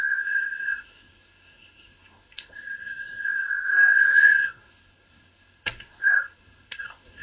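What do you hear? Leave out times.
A person whistling with a mouth full of crackers.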